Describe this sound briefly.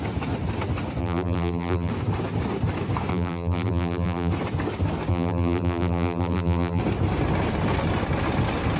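Jaw crusher running and breaking rocks: a steady rumbling clatter of dense cracking and rattling stone.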